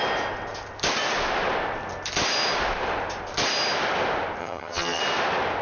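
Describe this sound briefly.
Five shots from a Taurus Defender 605 five-shot revolver with a 3-inch barrel, firing full-power .357 Magnum 158-grain jacketed hollow point loads.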